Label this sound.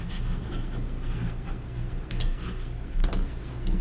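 computer click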